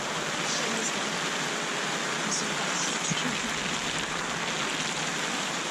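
Heavy rain pounding on the fabric of a Gazelle T4 hub tent, heard from inside: a steady, even hiss.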